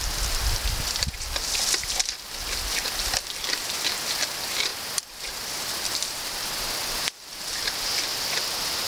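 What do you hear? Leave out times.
A goat cropping grass close to the microphone: continuous crackling and rustling of dry grass being torn and chewed, over a steady high hiss.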